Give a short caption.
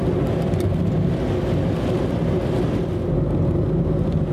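Car cabin noise while driving on a wet road: a steady engine and road drone with tyre hiss, heard from inside the car.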